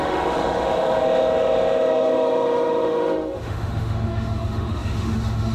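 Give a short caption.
Union Pacific freight train passing.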